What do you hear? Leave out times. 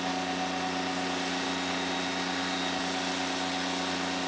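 M113 armoured personnel carrier under way, its engine and running gear making a loud, steady drone with an unchanging hum, heard from on top of the vehicle at the open hatch.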